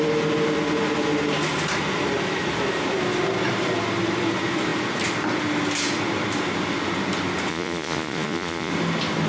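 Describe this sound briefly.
NAW trolleybus on the move, heard from inside near the front.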